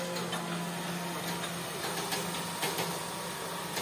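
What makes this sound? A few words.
excavator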